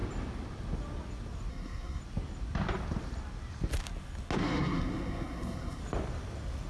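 Fireworks going off: several sharp bangs at uneven intervals, the loudest about four seconds in, each trailing off in an echo.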